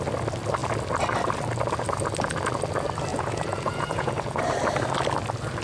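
A large pot of curry boiling, bubbling steadily with many small pops, as a thin stream of white liquid is poured into it.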